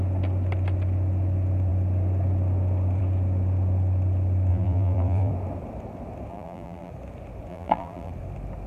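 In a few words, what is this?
engine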